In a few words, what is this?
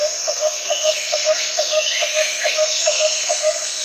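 thunderstorm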